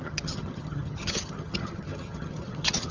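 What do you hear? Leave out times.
Ferrocerium rod scraped hard with a steel striker: a dozen or so sharp rasping strikes at irregular intervals, throwing sparks onto shredded fatwood-rope tinder that has not yet caught. A low steady bubbling from a coffee percolator runs underneath.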